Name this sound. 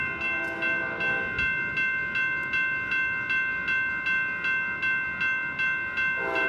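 crossing bell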